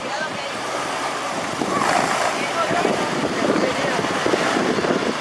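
A car driving up slowly and close, its engine and tyres growing louder about one and a half seconds in.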